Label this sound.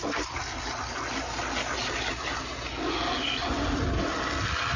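hose spray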